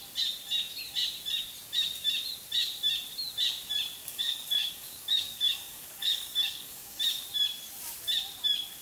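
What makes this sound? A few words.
bird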